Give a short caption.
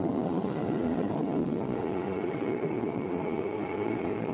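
Yellow Seibu Shinjuku Line electric commuter train running past at close range.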